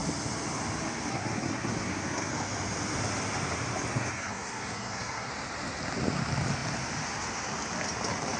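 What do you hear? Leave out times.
Road traffic driving over the railroad crossing.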